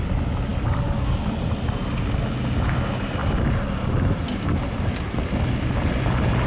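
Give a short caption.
Caterpillar 304E2 CR mini excavator's diesel engine running steadily while the boom and bucket are worked, with wind buffeting the microphone.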